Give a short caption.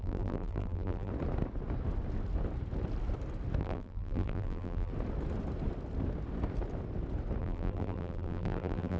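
Wind buffeting a helmet-mounted GoPro microphone while a Santa Cruz Bronson mountain bike rides a trail at speed, with tyres rumbling and the bike clattering over rough ground.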